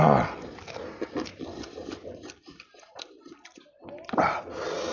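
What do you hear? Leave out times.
Close-miked mouth sounds of a man eating rice and fish curry with his fingers: wet chewing and lip smacks.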